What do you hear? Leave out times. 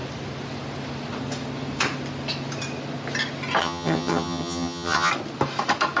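Stainless steel stand-mixer bowl clanking and knocking as it is handled and set onto the mixer.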